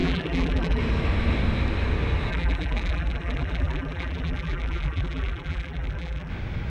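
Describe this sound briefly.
Traffic noise.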